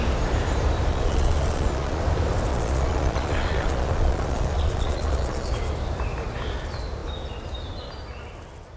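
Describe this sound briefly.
Outdoor nature ambience: insects trilling in short pulsed bursts high up.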